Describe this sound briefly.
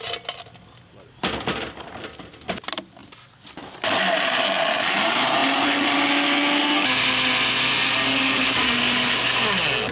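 Plastic lid of an electric mixer-grinder jar clicking and knocking as it is handled.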